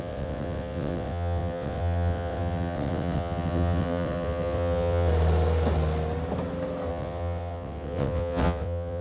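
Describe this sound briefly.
Cat 289C compact track loader's diesel engine running as the machine drives over dirt on its rubber tracks, with a steady high whine over the engine hum.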